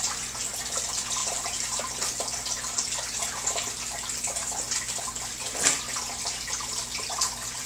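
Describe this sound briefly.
Peahens pecking dog kibble out of a stainless steel bowl: many small irregular clicks and taps of beaks on kibble and metal, over a steady high hiss.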